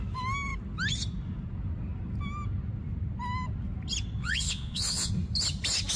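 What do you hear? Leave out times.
A few short, high chirping calls.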